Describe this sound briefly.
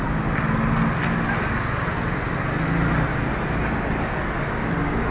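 Street traffic ambience: a steady hum of vehicle engines running close by, with the low drone of motors and general road noise.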